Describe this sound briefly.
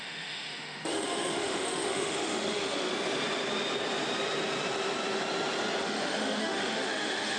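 F-16 jet engine whining, first at a lower level.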